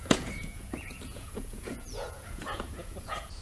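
Loose wooden boards knocking and clattering as they are lifted and sorted from a pile, a series of short sharp knocks with the loudest about a third of a second in.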